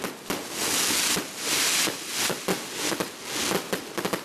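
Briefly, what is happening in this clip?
Aerial consumer fireworks going off overhead.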